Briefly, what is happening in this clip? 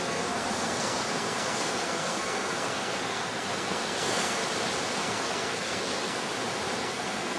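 Ocean surf breaking on a beach: a steady wash of noise that swells and eases gently as the waves break.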